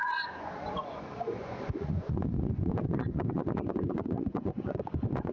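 Busy market background noise. From about one and a half seconds in, rapid irregular crackling and knocking close to the microphone is the loudest sound.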